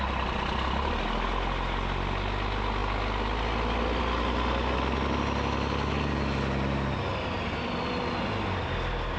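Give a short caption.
Big-rig diesel, the CAT C15 in a Peterbilt 379, running under load right beside its exhaust stack.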